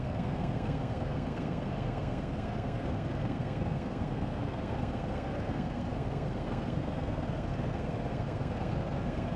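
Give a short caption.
Helicopter in flight heard from inside the cabin: a steady drone of engine and rotor that does not change in level.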